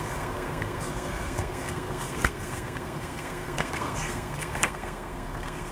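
Tarot cards being handled in a flip-through: soft card rustles and a few sharp clicks as cards are moved and set down, two louder ones about two and a half and five seconds in, over a steady background hum.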